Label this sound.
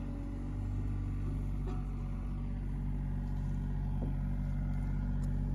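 excavator engine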